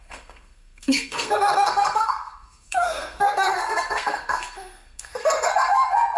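A person's voice in three bursts, the first starting about a second in.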